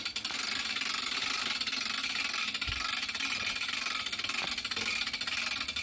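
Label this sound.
hoist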